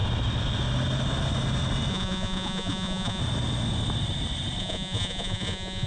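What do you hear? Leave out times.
Ford 302 V8 with a carburetor idling while starting fluid is sprayed around the carburetor base, with a steady high hiss alongside.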